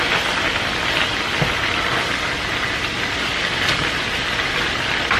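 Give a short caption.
Chicken and vegetables sizzling in a hot frying pan as they are stir-fried, a steady hiss, with a few sharp clicks of the spatula against the pan.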